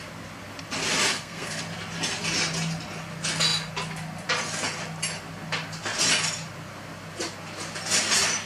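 Small plastic LEGO pieces being handled and fitted together: a string of short clicks and clatters at irregular intervals, several seconds apart at most.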